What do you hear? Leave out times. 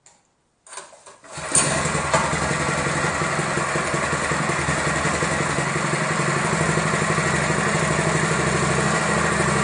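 Brand-new Honda GX-clone single-cylinder four-stroke engine being recoil-started on its first start: a couple of short pulls.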